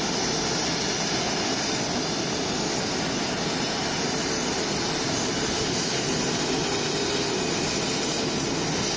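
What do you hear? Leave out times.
Jet airliner engines running.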